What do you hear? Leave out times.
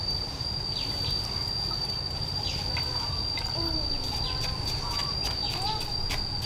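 Birds calling in short, scattered chirps, over a steady high whine and a low rumble like wind on the microphone.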